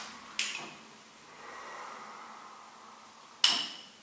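Wooden cupping cups clacking sharply three times as they are handled and set down during fire cupping; the last click, near the end, is the loudest.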